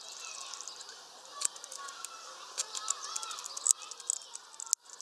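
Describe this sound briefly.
Hawfinch at a seed feeder, with sharp, irregular clicks and cracks as its heavy bill works sunflower seeds. A faint steady background murmur runs underneath.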